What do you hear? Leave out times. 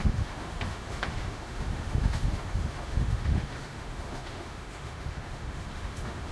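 Hailstorm with heavy rain: a steady hiss of falling hail and rain, broken all through by scattered sharp cracks of hailstones striking hard surfaces.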